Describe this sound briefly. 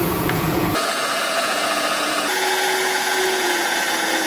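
Small electric motor-driven grain mill running while malted grain is poured into its hopper and crushed: a steady mechanical whir with the rush of grain.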